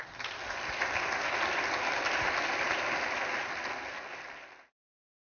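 Audience applauding, a dense even clapping that starts just after the last spoken words and cuts off suddenly about four and a half seconds in.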